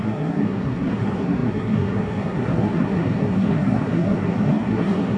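Steady low background hum with an even hiss, unchanging and without distinct events.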